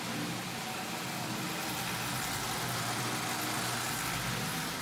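Lionel 8902 toy steam locomotive's electric motor and wheels running steadily on the track, a constant mechanical hum that swells slightly in the middle. It is running smoothly on AC through its newly fitted Marx contactor.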